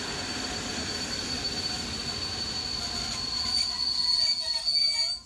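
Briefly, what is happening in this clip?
PKP Intercity passenger coaches rolling past on the rails, with a steady high-pitched wheel squeal over the rolling noise.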